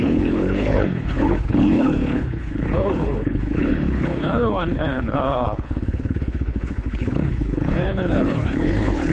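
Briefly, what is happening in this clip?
Dirt bike engine running while it is ridden along a trail.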